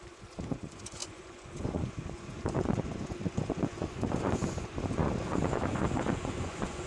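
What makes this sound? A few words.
wind noise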